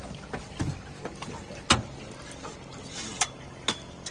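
Outboard motor on an aluminum fishing boat running at a low, steady idle, with a few short sharp knocks and clicks on the boat, the loudest about two seconds in.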